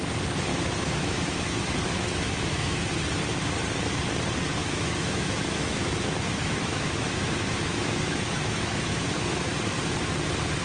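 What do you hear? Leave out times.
All four Wright R-1820 Cyclone nine-cylinder radial engines of a B-17G bomber idling together with propellers turning, a loud, steady, even drone with no change in pitch.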